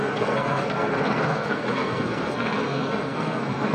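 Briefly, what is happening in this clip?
Electric stand mixer running, its motor and gearing droning steadily as the dough hook kneads bread dough in a stainless steel bowl.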